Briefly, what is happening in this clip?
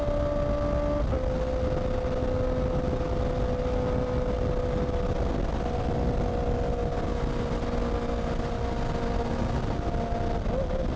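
Honda CB650R's inline-four engine running at steady highway cruising speed, with heavy wind rush on the microphone.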